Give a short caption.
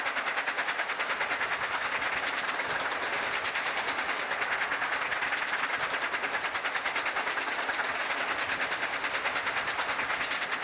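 Steam locomotive working upgrade, its exhaust coming in rapid, closely spaced beats.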